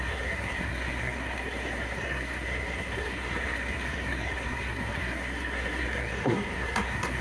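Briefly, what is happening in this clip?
Oshkosh deice truck's engine idling steadily, with a steady high whine running over the low hum.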